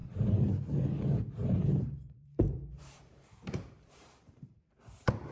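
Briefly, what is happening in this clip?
Installing a carpet runner on wooden stairs.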